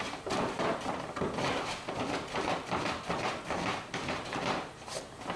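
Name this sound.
paper bag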